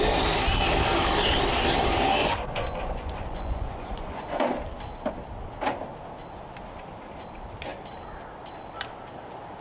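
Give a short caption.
Cordless power tool working into timber.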